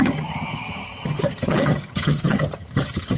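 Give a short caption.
Irregular knocks, taps and light rattles on a small boat's deck as a freshly caught barracuda and fishing gear are handled.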